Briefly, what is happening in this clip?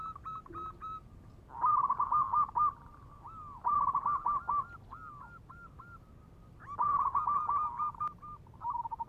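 Zebra dove (perkutut) cooing: about a dozen short phrases, each a quick rolling run of staccato notes, some loud and some softer, with short pauses between them.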